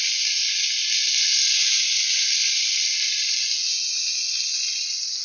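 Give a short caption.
Ground onion paste hitting hot oil and cumin in a steel karahi.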